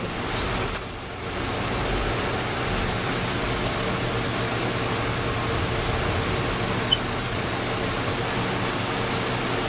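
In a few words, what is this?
fan noise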